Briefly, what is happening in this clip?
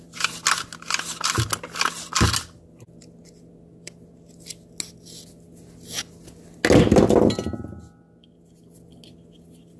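Hands working a pull-cord recoil starter assembly on a workbench: scattered clicks and knocks of the plastic pulley and metal housing as it is wound and a new starter rope is threaded through.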